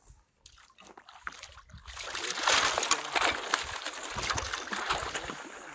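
Water splashing and sloshing as a hooked pike thrashes at the surface while it is hauled in on a hand line. The splashing starts about one and a half seconds in and keeps up.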